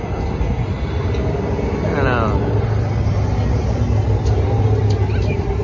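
Low, steady engine rumble from cars at a drag strip, growing louder in the second half.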